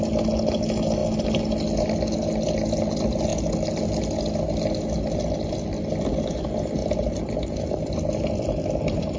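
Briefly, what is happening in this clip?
Aquarium filter running: a steady trickle of water with a low, steady hum.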